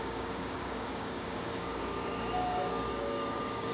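A São Paulo Metro train at the platform: a steady rumble and hum, with steady electric whine tones coming in about two seconds in.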